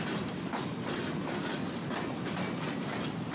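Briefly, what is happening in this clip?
Freight train of empty bulkhead flatcars rolling past close by: steel wheels clatter rapidly over the rail joints over a low rumble.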